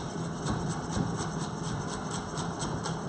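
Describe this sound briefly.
Chef's knife rapidly chopping red chilli on a wooden chopping board: a quick, even run of light taps as the blade hits the board.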